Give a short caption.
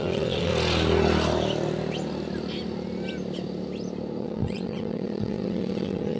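Motor vehicles passing on the adjacent road.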